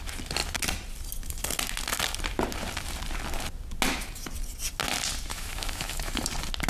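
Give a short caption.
Blocks of dyed gym chalk snapped and crushed by hand: irregular sharp cracks and crunches as the blocks break, with the gritty crumbling of chalk pieces in between.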